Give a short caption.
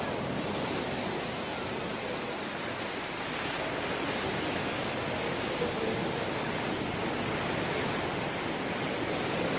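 Sea surf breaking and washing up a beach, a loud steady rush that swells louder a few times as waves come in.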